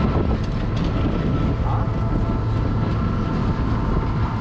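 Steady rumble and low hum of a vehicle travelling along a road, with wind rushing on the microphone. The sound drops out for a moment at the very start, then runs on evenly.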